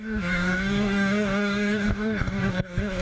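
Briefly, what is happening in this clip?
Off-road motorcycle engine recorded on board, revving hard under acceleration: the pitch climbs again and again as the rider works through the gears and holds steady on faster stretches. Frequent sharp knocks and clatter come through as the bike goes over rough ground.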